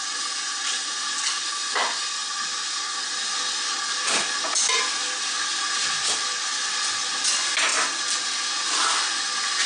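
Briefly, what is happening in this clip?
Lemon halves being pressed and twisted by hand on a plastic citrus reamer. Scattered short knocks and clatters of the juicer and lemons against the counter, about half a dozen, over a faint steady hum.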